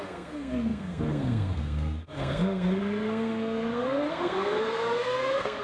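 Ferrari 458 Speciale's V8 through an aftermarket Fi exhaust: the revs fall steeply away after a blip, and the sound breaks off suddenly. The engine then accelerates hard, its pitch climbing steadily for several seconds, with a brief dip about five and a half seconds in.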